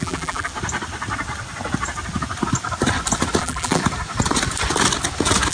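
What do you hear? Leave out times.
Medium pony's hooves striking sand arena footing at a canter.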